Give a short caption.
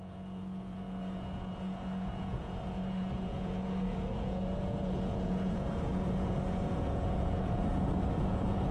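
Jet boat running at speed on the river.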